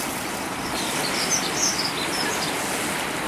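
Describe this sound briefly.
Steady wash of small waves and breeze at the water's edge. A small bird twitters in two short bouts.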